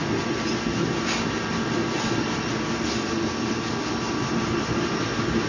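Forced-air torpedo heater running with a steady, even rumble. A few faint taps as someone walks across the concrete floor.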